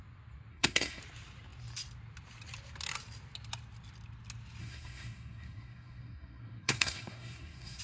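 Two BB gun shots about six seconds apart, each a sharp pop followed at once by a smaller click, with a few faint ticks in between.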